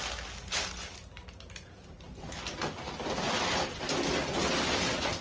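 Plastic packaging rustling and crinkling as a bag of Ariel washing powder is handled on the table, with small crackles at first and a louder stretch of about two seconds past the middle.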